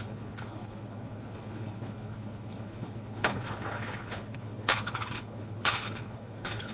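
A handful of short, sharp clinks of small hard objects, about five in the second half, over a steady low electrical hum.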